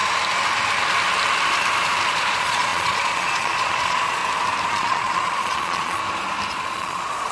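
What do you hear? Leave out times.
H0 model trains running on the layout: a steady rolling rattle of wagon wheels on the track with motor hum.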